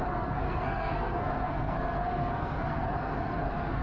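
Inside a BTS Skytrain car running along the elevated track between stations: a steady rolling rumble with a steady hum running through it.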